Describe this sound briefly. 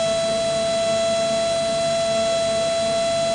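A steady electrical whine with a ladder of overtones on the aircraft's intercom audio, over faint hiss.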